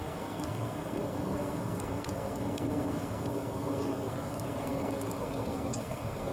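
Oak fire burning inside an Anevay Frontier Plus steel wood stove with its glass door closed: a low, steady rushing with a few sharp crackles, the clearest a little under two and a half seconds in.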